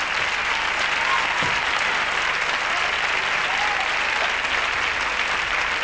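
Studio audience applauding steadily at the end of a folk dance number.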